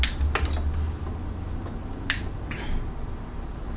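Sharp clicks of a light switch as the room lights are switched off: two close together near the start and one more a little past halfway, over a low steady hum.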